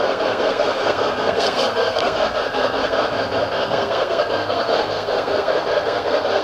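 PSB7 spirit box sweeping through radio stations: steady radio static chopped into a fast, even stutter, with a brief higher blip between one and a half and two and a half seconds in.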